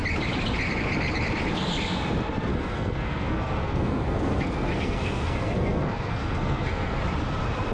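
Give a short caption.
Rental go-kart heard onboard, with a steady rumble and wind noise on the camera microphone. A faint motor whine rises and falls with speed, and the tyres squeal briefly again and again through the corners.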